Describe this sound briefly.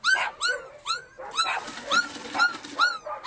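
Dogs barking and yelping.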